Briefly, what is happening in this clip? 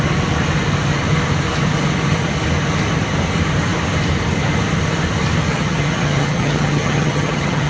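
Rotogravure printing press running: a steady machine drone with a low hum.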